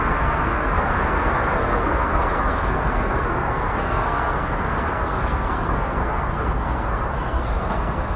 erkrath, neandertal, birkenhain
mittags im birkenhain, abseits des weges, plötzlich die vorbeifahrt der enfernten sbahnlinie
soundmap nrw:
social ambiences/ listen to the people - in & outdoor nearfield recordings